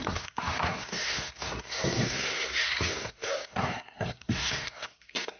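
Writing by hand: irregular scratching and rustling with scattered light taps, fading out near the end.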